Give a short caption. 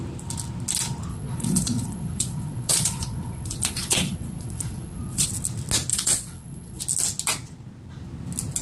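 Kitchen knife chopping peppers on a wooden cutting board.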